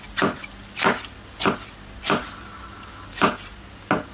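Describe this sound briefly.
Kitchen knife dicing yellow bell pepper on a cutting board.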